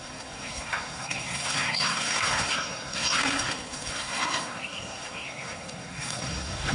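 Dry sticks and twigs clattering and scraping as they are laid by hand onto the metal grate of a stove built from steel wheel rims. The irregular knocks and rustles come thickest in the middle.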